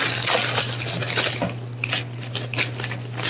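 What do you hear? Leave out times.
Thin plastic produce bag crinkling and rustling as cherry tomatoes are worked out of it by hand.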